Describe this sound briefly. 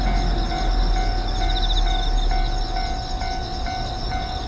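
A train passing with a steady low rumble, laid over autumn street ambience.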